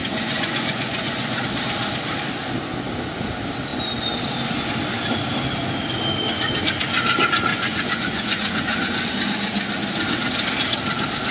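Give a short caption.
Train running along the track: a steady rumble with the rhythmic clatter of wheels over rail joints.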